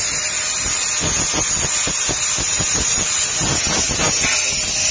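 Angle grinder with an abrasive cut-off disc cutting through square steel tubing. The motor's whine settles just after coming up to speed, over a steady harsh hiss from the disc biting into the metal.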